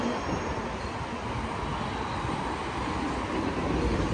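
Steady rumble and tyre noise of heavy traffic on a major city road.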